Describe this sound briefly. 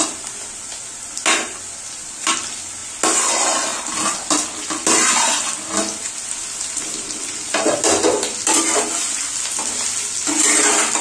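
Chicken liver and onions frying in a steel kadai with a steady sizzle.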